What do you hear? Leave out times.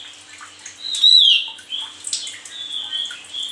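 Male Javan grey-throated white-eye (opior jawa) singing.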